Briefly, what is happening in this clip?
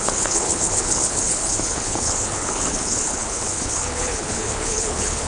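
Insects stridulating in the surrounding vegetation: a steady, high, rapidly pulsing chirr.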